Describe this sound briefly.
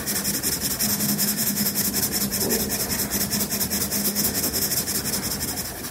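Colored pencil shading on drawing paper.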